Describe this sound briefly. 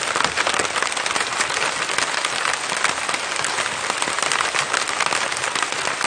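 Rain falling steadily on an umbrella canopy: an even hiss of many drops, with lots of sharper single drop hits.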